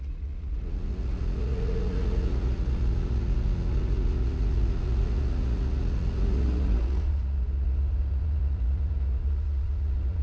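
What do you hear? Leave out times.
The Travco motorhome's swapped-in 5.9 Cummins inline-six diesel pulls away.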